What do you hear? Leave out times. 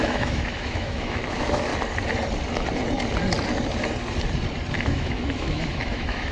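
Mountain bike rolling downhill over a loose gravel track: tyres crunching and rattling on the stones, with wind buffeting the microphone.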